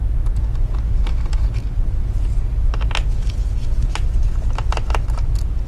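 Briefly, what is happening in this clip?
Irregular small clicks and taps of a screwdriver and screws on a laptop's plastic back plate as its Phillips screws are taken out.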